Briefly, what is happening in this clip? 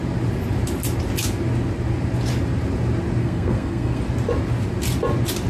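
Kitchen scissors snipping leafy greens into a pot: about a dozen sharp snips at an irregular pace.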